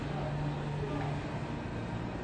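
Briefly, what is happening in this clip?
Busy shop ambience: a steady din of distant voices and room noise.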